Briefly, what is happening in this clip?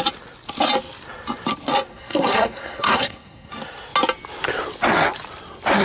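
Hot coals being scraped and knocked off a cast iron Dutch oven: a string of irregular scrapes and short metallic clinks.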